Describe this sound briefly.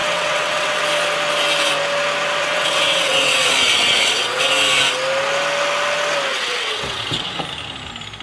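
Angle grinder with a thin cut-off disc cutting into a square steel bar held in a vise.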